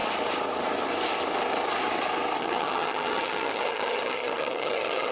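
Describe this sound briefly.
Airbus EC135 P2+ twin-turbine helicopter with a Fenestron ducted tail rotor flying past and descending toward the ground.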